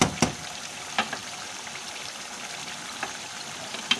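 Chicken livers and onions sizzling steadily in oil in a frying pan, with two sharp clicks near the start and single clicks about a second in and near the end.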